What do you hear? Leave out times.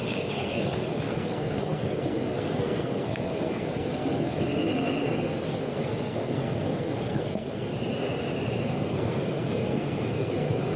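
Woodland ambience: a steady high-pitched insect drone.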